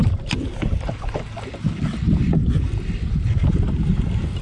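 Wind rumbling on the microphone over a kayak on open water, with small scattered knocks and one sharp click about half a second in.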